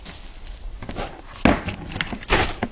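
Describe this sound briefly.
Packed baking soda balls crushed and crumbled between the fingers: crisp crunching in irregular bursts.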